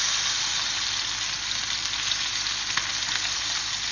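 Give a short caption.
Pork chops sizzling steadily in hot oil in a frying pan, their fat rind held down against the pan with tongs to render it. A couple of faint clicks are heard.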